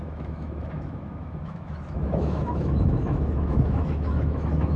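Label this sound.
dump truck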